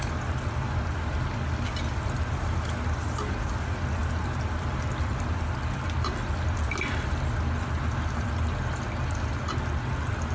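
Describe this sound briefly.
Thin curry gravy simmering in a nonstick frying pan with pieces of catla fish in it: a steady bubbling over a low hum, with a few faint clicks.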